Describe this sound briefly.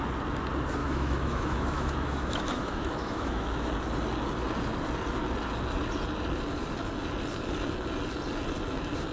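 Steady rush of wind on the camera's microphone and tyre noise from an electric bike riding along a road.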